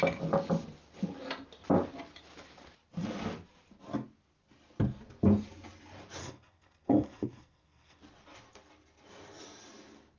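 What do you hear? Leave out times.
Plywood box and thin fibreboard panels handled on a wooden workbench: scattered knocks of wood against wood, between stretches of boards rubbing and sliding against each other. A few of the knocks are much sharper and louder than the rest.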